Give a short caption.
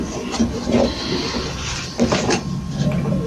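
Scattered clicks and light knocks of a router cutter and a router-table insert plate being handled by hand, about ten in all.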